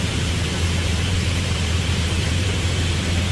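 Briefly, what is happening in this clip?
Piper light airplane's piston engine and propeller droning steadily in cruise, heard inside the cockpit with a constant rush of air noise over it.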